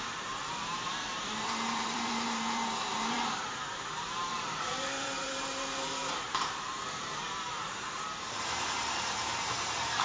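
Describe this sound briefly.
Small electric motors of a moving kinetic sculpture whirring steadily, their pitch wavering up and down, with short lower hums that start and stop and a few sharp clicks.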